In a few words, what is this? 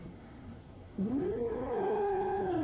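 cat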